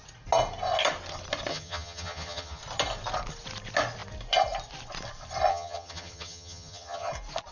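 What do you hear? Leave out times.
Stainless-steel cooking pot being scrubbed inside with a cloth while it is turned on a stone countertop.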